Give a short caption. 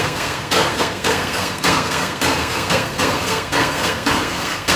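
Someone eating a crisp piece of bread close to the microphone.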